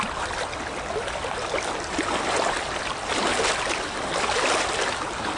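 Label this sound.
water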